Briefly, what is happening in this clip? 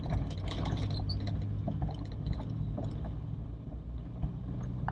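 Toyota Corolla DX driving along a rough village road, heard from inside the cabin.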